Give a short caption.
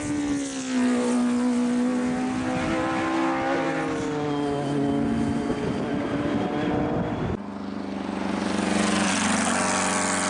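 Race car engines running hard on a circuit, the pitch climbing and dropping with gear changes.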